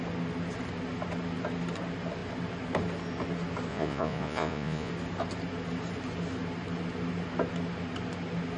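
Scattered small clicks and taps of hands handling plastic wiring connectors and parts, one sharper click about two and a half seconds in, over a steady low hum.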